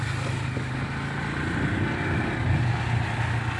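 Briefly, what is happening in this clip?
Motor vehicle engine running steadily while moving along a forest track.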